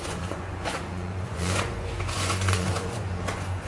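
Plastic cling film crinkling and rustling in short bursts as it is peeled off a plastic food tray.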